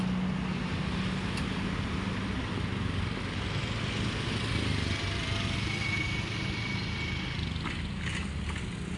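Road traffic passing, mostly small motorcycles with a car, making a steady engine and tyre hum.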